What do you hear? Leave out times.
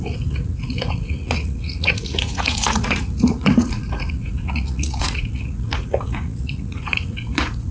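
Close-miked biting and chewing of crispy fried chicken: a long run of sharp crunches.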